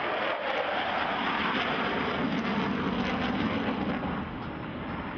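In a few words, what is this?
jet aircraft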